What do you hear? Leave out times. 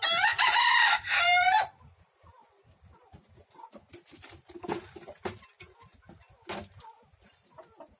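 Roosters crowing.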